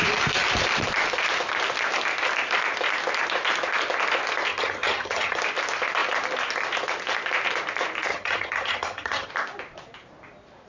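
Audience applauding, a dense patter of hand claps that thins out and dies away about ten seconds in.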